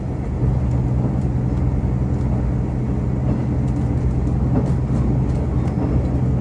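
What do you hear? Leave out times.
KiHa 185 series diesel railcar running, heard from inside the train.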